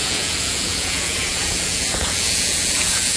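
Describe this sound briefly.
High-pressure spray gun hissing steadily as a tractor is washed down, over a steady low hum.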